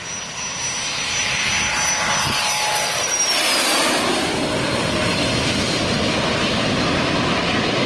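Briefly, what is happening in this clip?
Cessna Citation business jet's twin turbofans at takeoff power.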